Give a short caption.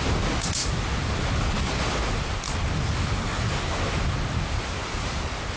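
Wood campfire crackling.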